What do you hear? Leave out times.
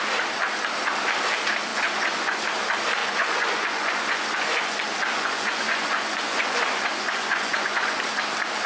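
Automatic sawmill board line running steadily: conveyor rollers and saw heads make a continuous mechanical clatter with a rapid, regular pulsing over a steady hum.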